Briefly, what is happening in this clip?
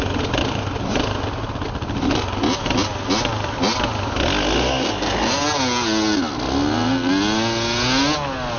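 Dirt bike engine revving, its pitch repeatedly climbing and dropping back.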